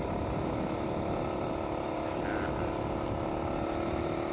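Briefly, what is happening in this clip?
Motorcycle engine running steadily on the move, an even engine hum over a low rumble.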